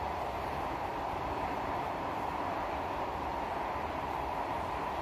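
Cabin noise of an SMRT C151A metro train running between stations: a steady rumble and rush of wheels on rail, with a constant hum strongest in the middle range.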